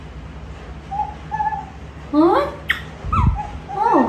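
Baby macaque giving short, high, whistle-like coo calls: a couple of faint held notes, then several calls that glide up and down in pitch. A sharp click and a soft low thump come near the end.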